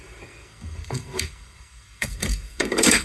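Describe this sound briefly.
Metal locking gun mount being handled.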